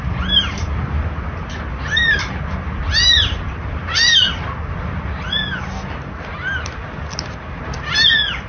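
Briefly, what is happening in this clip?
Young kitten mewing.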